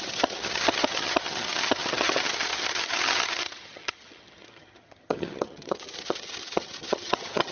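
A fan-shaped firework cake firing: a run of sharp shots and pops over the hiss of rising comets. About halfway through it goes quieter for a second and a half, then a loud shot starts the next volley.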